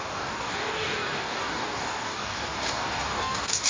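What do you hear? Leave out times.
Steady wind noise on the microphone.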